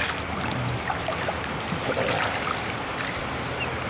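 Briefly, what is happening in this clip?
Hooked striped bass thrashing and splashing at the water's surface beside a boat.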